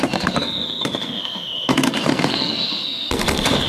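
Aerial firework shells bursting in three volleys, one at the start, one about two seconds in and one just over three seconds in. Each bang is followed by rapid crackling, over high whistles that fall slowly in pitch.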